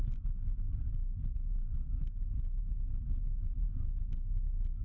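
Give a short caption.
Steady low rumble of a vehicle travelling on a dirt road, wind buffeting the microphone and tyre noise on the gravel, with faint ticks of grit throughout.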